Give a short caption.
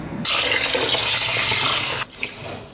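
Water poured from a spouted container onto rice in a stainless-steel mesh strainer over a sink, splashing through the grains to rinse them.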